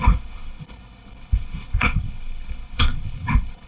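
A handful of faint, separate computer keyboard clicks with near silence between them, as keys are pressed to add '!!' to a line of code.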